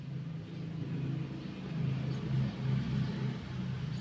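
A low engine rumble, swelling and fading, loudest about one and a half to two and a half seconds in.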